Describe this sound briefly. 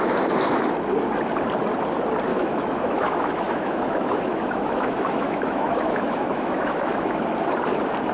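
Floodwater rushing over yards and a village street: a steady, loud rush of flowing water.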